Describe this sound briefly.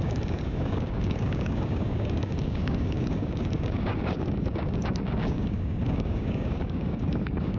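Steady wind rush and low rumble on the microphone of a moving scooter, with faint ticks scattered through.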